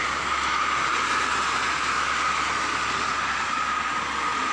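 Steady traffic noise from cars passing at speed on a motorway: a continuous rush of tyres on the wet road surface and engines.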